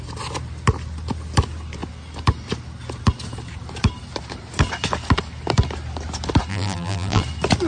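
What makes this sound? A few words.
basketball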